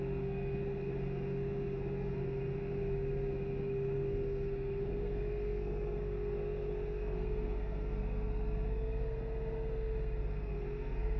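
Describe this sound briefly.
New Holland tractor engine running steadily while tilling, heard from the driver's seat, its drone dipping in pitch briefly a few times.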